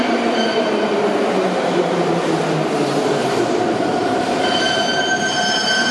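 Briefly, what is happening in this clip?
Electric metro train braking into a station: the whine of its traction motors glides steadily down in pitch as it slows.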